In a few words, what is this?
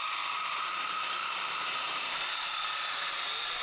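power tool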